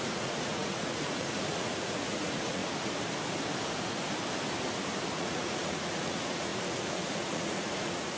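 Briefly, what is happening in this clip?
Waterfall rushing, a loud steady wash of falling water.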